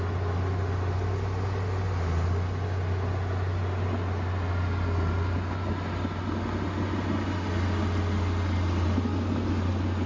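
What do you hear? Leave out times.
Heavy diesel engine of earthmoving machinery running steadily, a continuous low engine note.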